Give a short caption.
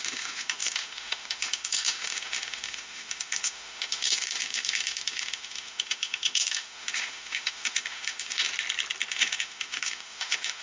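Cross-head screwdriver backing small screws out of a JJRC R2 Cady Wini toy robot's plastic body: a run of light, irregular clicks and ticks from the screwdriver and the plastic shell.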